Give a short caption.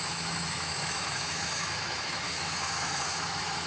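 Wood lathe running steadily with a low motor hum as the goblet blank spins.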